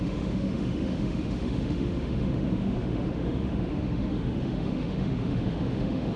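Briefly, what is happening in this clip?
Automatic car wash heard from inside the car: a steady rumble of spraying water and machinery.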